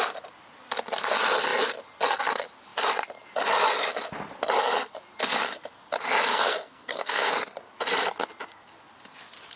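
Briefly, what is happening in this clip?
Plastic cups being slid quickly back and forth across a concrete path, a string of short scraping sounds one after another.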